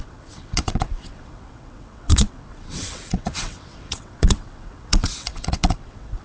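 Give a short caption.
Computer keyboard keys being typed, a few sharp clicks at a time in short irregular runs with gaps between.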